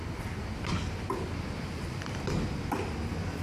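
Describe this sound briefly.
A netball bouncing on an asphalt court.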